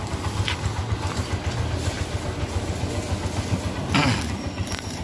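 Steady low machine drone with a fast, even pulse, and a short burst of a voice about four seconds in.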